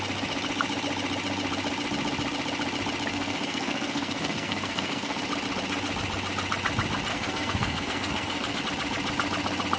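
Homemade piston air compressor, driven by a small 12-volt DC motor through a flywheel and connecting rod, running steadily at full voltage with a fast even rhythm. From about halfway in, air from its outlet hose bubbles into a glass of water, adding small scattered pops.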